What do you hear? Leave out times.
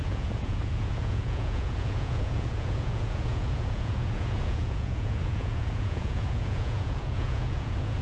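Alfa Romeo Spider driving on the road, its engine running low under heavy steady wind noise on the microphone.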